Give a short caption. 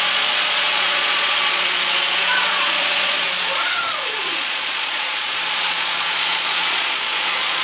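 Electric angle grinder grinding the steel face of a railroad-rail anvil, cleaning it up, running steadily and loudly throughout.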